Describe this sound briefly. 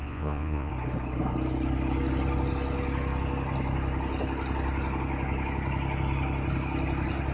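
Tugboat's marine diesel engine running with a steady low drone over churning water.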